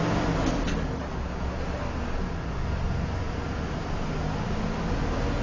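Bus's diesel engine running steadily under way, with road and tyre noise, heard from inside the driver's cab.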